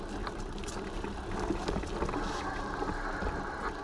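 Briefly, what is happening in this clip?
Mountain bike rolling along a dirt singletrack: steady tyre and riding noise, with scattered small clicks and rattles from the bike and wind buffeting the camera microphone.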